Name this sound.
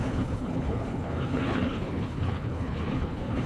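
freight train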